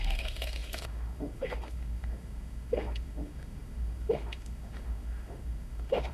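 Soju pouring from a glass bottle into a shot glass, stopping about half a second in, then three separate gulps as the shot is swallowed slowly.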